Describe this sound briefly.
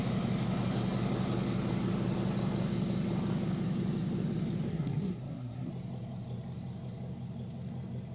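Jeep Cherokee XJ's swapped-in 5.7 Hemi V8 driving off.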